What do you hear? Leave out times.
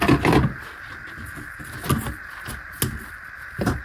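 The plastic corrugated hose and extension tubes of a wet/dry vacuum being handled and laid down on a wooden workbench.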